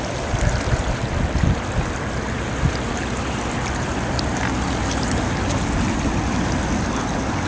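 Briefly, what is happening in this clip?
Canoe paddles moving through river water.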